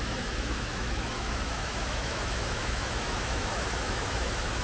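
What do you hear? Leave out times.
Steady rushing of water pouring down the walls of a 9/11 Memorial reflecting pool, an even, unbroken waterfall sound.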